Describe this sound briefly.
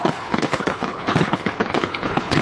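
Dense barrage of aerial fireworks shells bursting.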